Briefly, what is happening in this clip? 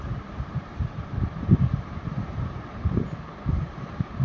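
Air buffeting the microphone: an irregular low rumble of gusts over a faint steady hiss.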